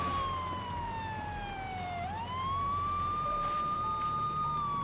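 Police car siren wailing: a high tone holds, slides down over about two seconds, swoops quickly back up and holds, then starts falling again near the end, over a low steady hum.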